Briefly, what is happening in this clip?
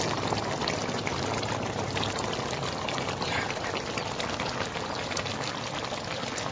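Chicken pieces simmering in spice broth in a wok over a wood fire.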